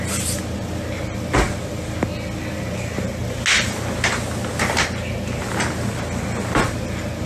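Three sharp, brief clicks, about two seconds apart, with a few fainter ticks between them, over a low steady hum.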